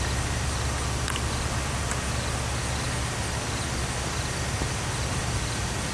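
Distant Cessna 150M's four-cylinder Continental O-200 engine and propeller turning at low taxi power, a steady low drone. A single short, sharp sound comes about a second in.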